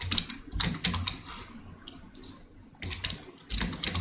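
Computer keyboard being typed in short runs of key clicks with brief pauses between them, as HTML tags are entered in a code editor.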